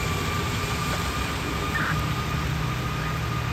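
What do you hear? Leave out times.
Fire apparatus siren sounding one long, nearly steady tone, with a low engine rumble from waiting traffic and a steady hiss under it.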